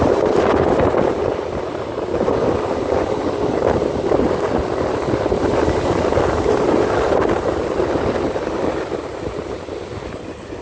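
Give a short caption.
Yamaha motor scooter's engine running steadily while riding.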